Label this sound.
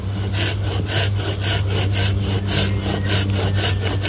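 hand saw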